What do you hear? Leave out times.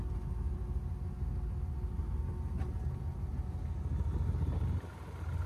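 The 454 cubic-inch V8 of a custom 1951 Chevrolet panel truck running while the truck drives, with a deep low rumble. The engine note eases off and picks up again a few times.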